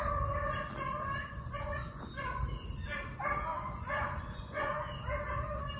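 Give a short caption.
A pack of beagles baying while running a rabbit in thick cover.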